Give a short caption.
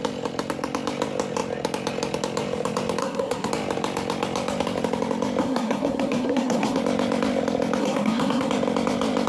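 Two-stroke chainsaw idling with a fast, even pulse.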